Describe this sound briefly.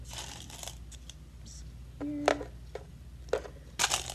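Rustling and tearing of plastic candy packaging in several stretches, with small taps and ticks as candies are handled and set down.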